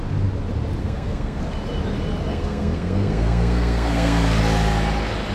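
Street traffic and road rumble heard from an electric scooter's handlebar camera, with a motor vehicle passing close in the middle: its engine hum swells from about three seconds in and fades near the end.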